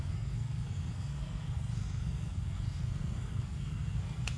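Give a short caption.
Outdoor background.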